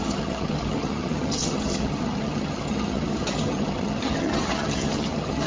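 Raw ground bison burger mix being squeezed and pressed into patties by hand, giving a few soft, wet squishes, the loudest near the end; the mix is watery and mushy.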